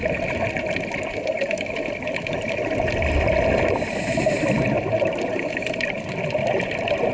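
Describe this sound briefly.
Muffled underwater sound through a camera's waterproof housing: a steady hum of water noise.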